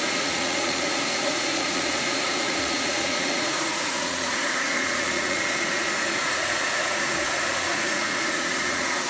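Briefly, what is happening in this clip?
Electric blower running steadily, pushing air through a venturi air amplifier: a constant motor whine with several tones over rushing air.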